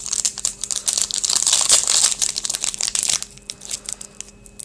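A foil trading card pack wrapper crinkling and tearing as it is ripped open by hand, a dense crackle that dies down about three and a half seconds in.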